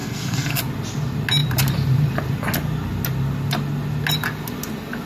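Motorized flip-up front panel of a Victor UX-Z11WMD micro component MD system rising: a low motor hum from about half a second in until near the end, with scattered sharp clicks from the gear train. The mechanism is slipping out of its groove and skipping a gear tooth, so the panel needs a push by hand to open fully.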